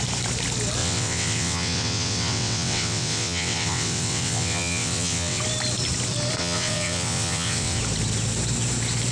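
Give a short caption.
A small farm machine's engine running steadily with an even low hum, with water pouring and splashing.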